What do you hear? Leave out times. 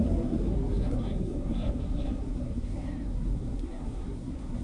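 Cabin noise of a Boeing 737 airliner during its landing rollout.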